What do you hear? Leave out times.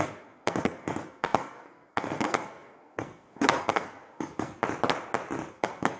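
Fireworks going off.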